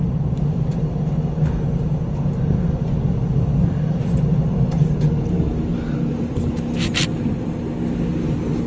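Steady low rumble and hum of a ship's machinery, heard on the open deck of a ship at anchor. A short hiss cuts in once, near the end.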